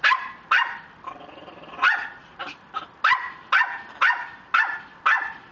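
Amazon parrot barking like a dog: about ten short, sharp barks about half a second apart, with a gap of over a second after the first two.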